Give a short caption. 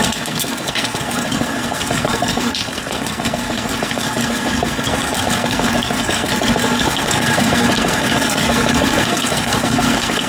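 KitchenAid stand mixer running steadily on its 'stir' speed, the wire whisk attachment turning through dry brownie ingredients (sugar, flour, cocoa powder) in the stainless steel bowl, with a steady motor hum.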